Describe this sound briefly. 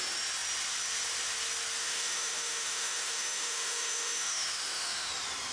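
Mains-powered electric drill spinning a bundle of burning steel wool at full speed, with a high motor whine.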